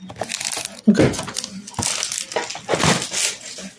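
Plastic wrap crinkling and tearing as a trading-card blaster box is unwrapped and opened, in a run of irregular rustles that are loudest about three seconds in.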